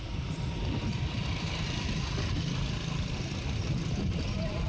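Motor scooter's small engine running while riding along a road, with wind rumbling on the microphone.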